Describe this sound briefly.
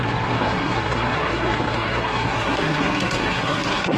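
Crane truck's engine running steadily to drive its hydraulic loader crane as it lowers a strapped load of concrete slabs.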